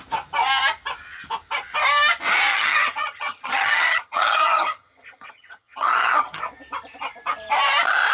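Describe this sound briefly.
Domestic chickens clucking in a coop.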